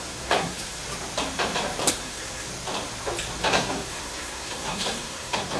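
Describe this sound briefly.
Snus tin being handled, giving small, irregularly spaced clicks and taps.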